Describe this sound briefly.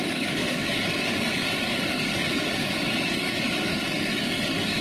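Waterfall: falling water rushing steadily.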